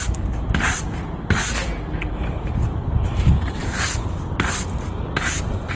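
Broom sweeping concrete paving slabs: about eight short brushing strokes, a little more than one a second, each a scratchy hiss.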